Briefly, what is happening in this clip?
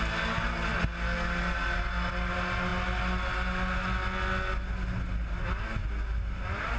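Spec Miata race car's four-cylinder engine heard from inside the cockpit under racing load.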